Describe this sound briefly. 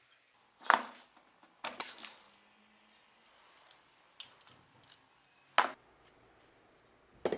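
Small metal hand tools and blowtorch burner parts clicking and scraping as they are worked and handled.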